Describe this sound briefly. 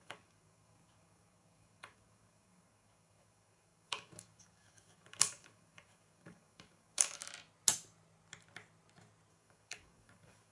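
Small plastic LEGO bricks being handled and pressed together on a wooden tabletop: irregular sharp clicks and taps, coming in small clusters with pauses between.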